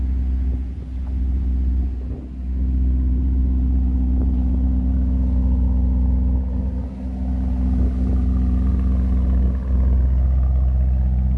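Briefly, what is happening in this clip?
Lamborghini Urus's twin-turbo V8 idling steadily with a low, even rumble.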